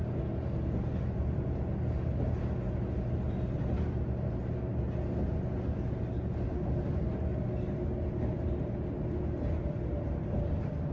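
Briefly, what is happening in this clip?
Inside a moving city bus: steady engine and road noise with a faint, even whine.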